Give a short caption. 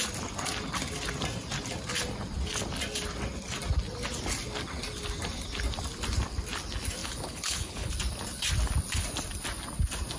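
Footsteps of someone walking on an asphalt street at an even pace, heard as regular low thumps close by.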